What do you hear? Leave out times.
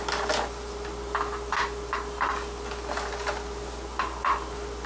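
Sweet potato fries clicking as they are dropped one at a time onto a baking pan, with the plastic bag of fries crinkling now and then between them. A steady faint hum runs underneath.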